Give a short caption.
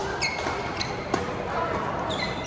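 Badminton rackets striking shuttlecocks in repeated sharp pops, from this court and neighbouring ones, with court shoes squeaking on the floor and a murmur of voices, echoing in a large sports hall.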